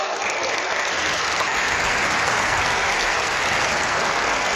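Crowd applauding: steady, dense clapping that grows fuller under a second in and keeps on.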